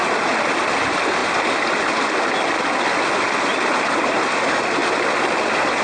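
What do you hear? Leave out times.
A steady rushing noise like running water, even throughout.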